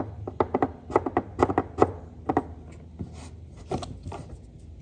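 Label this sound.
foil wrapper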